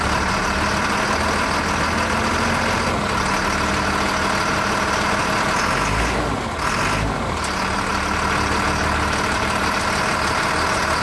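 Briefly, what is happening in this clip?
Caterpillar six-cylinder turbo diesel in a 1993 Chevrolet medium-duty truck running. It idles.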